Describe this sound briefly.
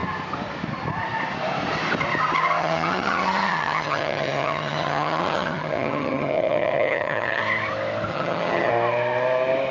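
Volkswagen Scirocco autocross car's engine revving hard, its pitch repeatedly climbing and dropping as it is driven through a cone course, with tires squealing through the turns.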